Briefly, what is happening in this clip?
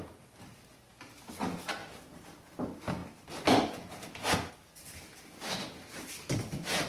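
Plastic fan housing being pressed and worked down onto the rim of a plastic garbage can: irregular scraping, creaking and knocking of plastic on plastic, several of the scrapes loud, as the housing is seated snugly on the rim.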